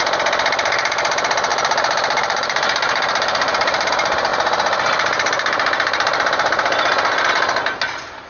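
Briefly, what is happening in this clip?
Remote-controlled hydraulic breaker hammering concrete, a dense steady racket of blows.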